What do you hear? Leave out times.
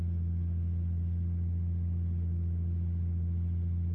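Diesel vehicle's engine and road noise heard from inside the cab while driving at a steady speed: an even, low drone.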